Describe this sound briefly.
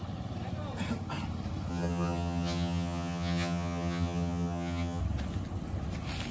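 Street ambience: a steady low rumble of motor traffic, with faint voices in the distance.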